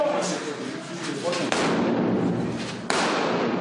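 A man shouts briefly, then two sudden bangs about a second and a half apart from the mock-combat firing, each ringing on in the bare concrete rooms.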